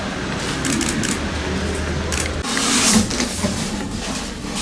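Handling noise of a cardboard box being carried, set down and opened: short rustles, scrapes and clicks, the loudest a rustling burst about three seconds in, with a few sharper clicks near the end.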